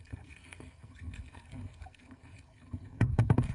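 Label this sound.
kayak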